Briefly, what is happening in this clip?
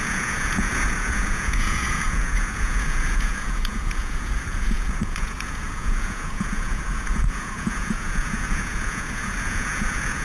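Mountain bike descending a gravel track at speed: steady wind rush over the camera microphone with tyre rumble on the loose gravel and scattered knocks and thumps from bumps.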